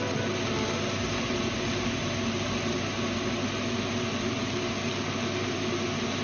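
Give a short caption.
Steady, even hiss with a low hum from a stovetop where pans are heating and diced zucchini is cooking.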